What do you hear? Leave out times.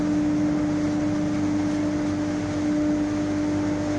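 Straw bale crushing and grinding machine, a rotary tub cutter combined with a hammer mill, running and shredding straw.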